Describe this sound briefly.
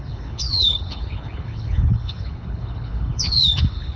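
Red-winged blackbird calling.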